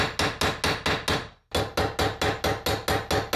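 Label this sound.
hammer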